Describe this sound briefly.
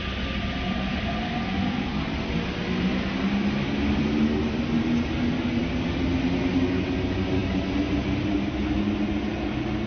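Paris Métro MP89 rubber-tyred train pulling out of the station and accelerating, its traction motors whining in rising tones.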